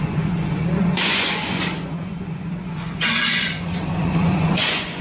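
Rolled sheet-steel wheel-rim bands clanking as they are handled and set down: four sharp metallic clangs over a steady low machine hum.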